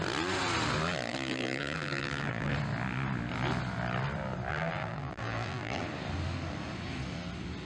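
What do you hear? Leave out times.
MX1 motocross dirt bikes racing, their engines revving up and down through gear changes as they pass.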